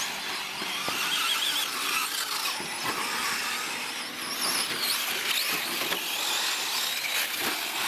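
Several 1/10-scale electric short course RC trucks racing on LiPo power, their brushless motors giving a high-pitched whine that rises and falls with the throttle, with scattered short knocks.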